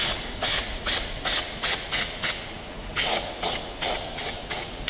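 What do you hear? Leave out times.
Plasti Dip Glow aerosol spray can hissing in quick, short, repeated bursts as a coat is sprayed on, with a few brief pauses.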